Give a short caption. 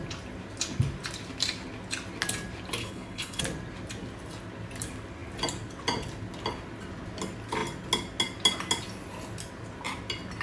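Chopsticks clicking and scraping against plates and bowls during a meal.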